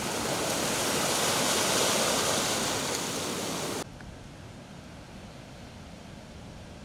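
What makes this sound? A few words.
ocean waves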